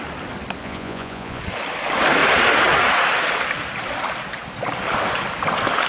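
Small sea waves washing over a pebble shore, with one louder surge of hiss about one and a half seconds in. Light splashes from feet wading in the shallows near the end.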